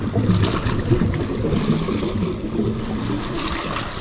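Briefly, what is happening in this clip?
Small waves washing and splashing against rocks at the water's edge, over a steady low rumble.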